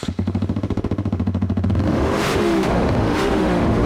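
Yamaha R15M's 155 cc single-cylinder engine firing up and running through a hand-held SC-Project-style slip-on silencer, being test-fitted for its sound. It starts abruptly with a pulsing idle, then from about halfway the throttle is blipped, with the revs rising and falling repeatedly.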